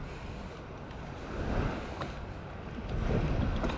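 Wind buffeting the microphone over shallow water lapping and sloshing around hands as they twist a plastic screw-in sand anchor into the bottom. The rumbling swells twice, about one and a half seconds in and near the end.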